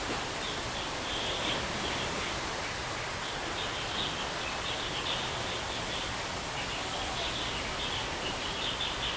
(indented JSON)
{
  "title": "Jinhu Township, Kinmen County - Birds singing",
  "date": "2014-11-03 07:10:00",
  "description": "Stream flow sound, Birds singing, wind\nZoom H2n MS+XY",
  "latitude": "24.46",
  "longitude": "118.30",
  "altitude": "7",
  "timezone": "Asia/Taipei"
}